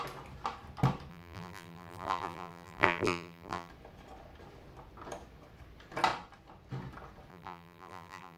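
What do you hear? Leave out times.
Hard plastic housing parts and internals of a Delonghi Special T tea machine clicking and knocking as they are handled and pulled apart: irregular sharp clicks with quiet gaps between.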